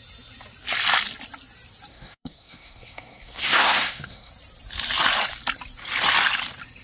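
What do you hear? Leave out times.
Steady high-pitched drone of insects.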